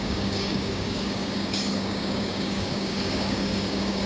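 A steady low machine hum with a few faint metallic clinks over it.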